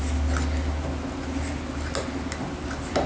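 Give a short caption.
Screwdriver tip scraping and clicking against the steel back plate of a combination padlock as it is pried around the plate's edge: about five faint, sharp clicks.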